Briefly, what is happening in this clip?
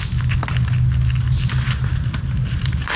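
Scattered light clicks and taps as a steel crack-repair staple and its cam are handled and fitted into epoxy-filled holes, over a steady low hum.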